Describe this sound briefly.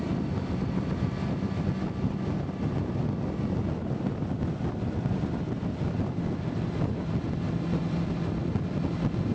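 Motorcycle engine running at a steady road speed under wind rush, heard from on board the bike; the engine note drifts slightly up and down with the throttle.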